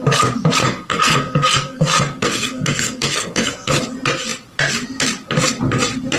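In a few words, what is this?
whisk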